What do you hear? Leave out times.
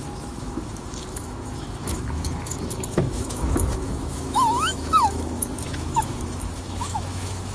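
Irish setter puppies whimpering and yipping.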